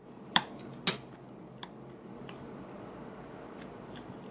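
Metal cutlery clicking twice against a ceramic plate during a meal, about half a second and a second in, followed by a few fainter ticks over a low steady background hiss.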